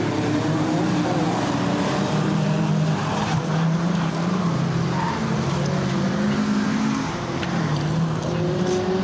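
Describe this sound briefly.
Several old saloon race cars running hard together, their engines revving up and down through the gears as the pack races past, with tyres skidding.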